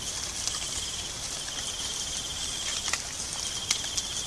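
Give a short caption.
Night insects trilling faintly in three stretches of rapid pulses at one high pitch, over a steady high insect hiss, with a few faint sharp ticks in the leaf litter.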